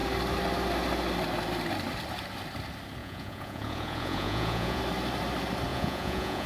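Kubota M6040SU tractor's diesel engine labouring as the tractor churns through deep mud and water. The engine sound fades for about two seconds midway, then comes back with its pitch rising, and there is a single sharp click near the end.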